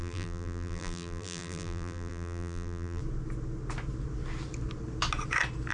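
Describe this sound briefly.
Clicks of a camera body being handled as a round cap is fitted to its lens mount.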